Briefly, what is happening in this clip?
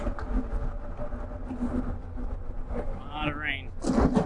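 An e-bike riding along a paved trail: steady wind rumble on the microphone over tyre noise, with a faint steady hum from the motor drive and a few light clicks.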